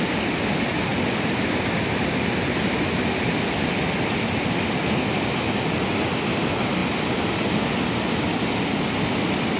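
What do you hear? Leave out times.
Waterfall in spate: heavy, muddy water pouring over rock ledges and churning into the pool below, a steady rushing sound.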